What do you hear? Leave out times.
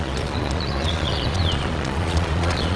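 Outdoor street ambience: a steady low rumble with short high chirps and scattered light clicks.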